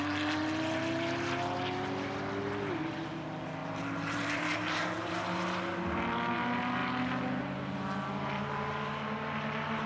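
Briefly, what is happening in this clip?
Several sports car engines at high revs on a race circuit, overlapping. Their pitch climbs as they accelerate and drops back sharply at each upshift.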